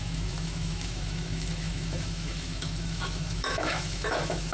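A metal spoon scraping and knocking against an aluminium pot as curry is stirred, a run of sharp clinks starting about three and a half seconds in, after a single clink near the start. A steady low hum runs underneath.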